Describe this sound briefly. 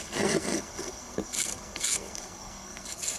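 A thin piece of natural stone veneer handled against a stone wall, with scattered taps and scrapes and a carpenter's pencil scratching a cutting line on the stone. A faint steady high insect trill runs behind.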